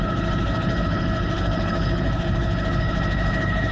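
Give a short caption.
Helicopter in flight heard from inside the cockpit: a steady, loud drone with several constant high whining tones over it, holding level throughout.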